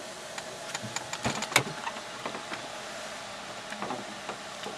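Steady hum inside a running car's cabin, with a couple of sharp clicks and knocks about one and a half seconds in and a few fainter ones later.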